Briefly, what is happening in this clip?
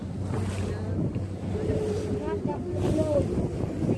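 Tour boat's engine droning steadily, with water rushing past the hull and wind buffeting the microphone.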